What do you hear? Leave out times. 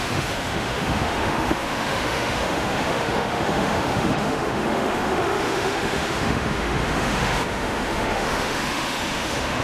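Steady hiss of street traffic on a rain-soaked road, tyres swishing on wet asphalt.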